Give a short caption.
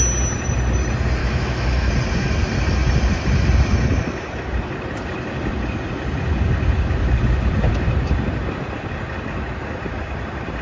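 KiHa 40/47 series diesel railcars pulling into a station, their diesel engines giving a steady deep drone.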